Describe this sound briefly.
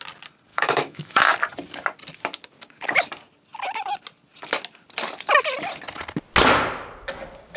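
Wooden knocks and taps as tapered wood shims are worked in around a prehung exterior door's jamb, with two quick runs of tapping early on. Later come a few sharper thunks as the door is pushed shut against its jamb and weatherstrip.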